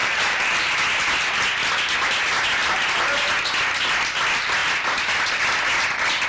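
A roomful of people applauding, steady dense clapping.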